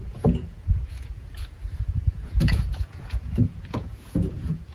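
Cant hook knocking and clanking as a squared alder cant is levered over on a sawmill's metal bed: a scatter of separate thunks and knocks, some sharp, some dull.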